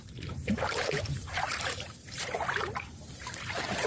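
Shallow water sloshing and splashing in irregular bursts, as someone wades through a flooded rice-field ditch feeling for fish.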